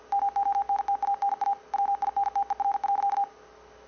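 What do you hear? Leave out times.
Morse code sent at 50 words per minute as a pure sine-wave audio tone, played through a speaker: one steady pitch keyed in very fast dots and dashes, with short breaks between words.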